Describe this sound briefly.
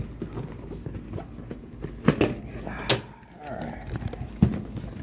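A large taped cardboard box handled and shifted on a glass tabletop: low scraping and rustling.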